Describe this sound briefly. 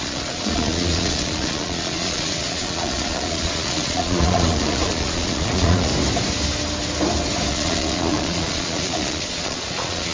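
Single-shaft shredder and crusher running under load, shredding pipes fed into its hopper: a steady machine hum with irregular, rougher crunching stretches as material is chewed up.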